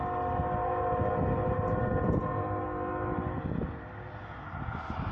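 Five-chime locomotive air horn of a Norfolk Southern oil train sounding one long, steady chord, cutting off a little over three and a half seconds in, over a low rumble.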